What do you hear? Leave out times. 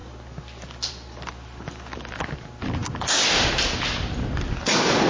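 Three loud, sudden bangs echoing in a large indoor hall during airsoft play.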